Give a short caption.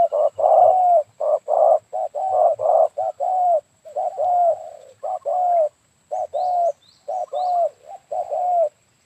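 Spotted doves cooing close by.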